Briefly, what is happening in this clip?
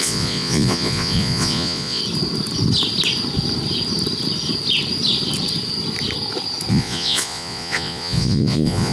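Wood fire crackling in a small cast-iron stove, with sharp pops and snaps scattered irregularly through.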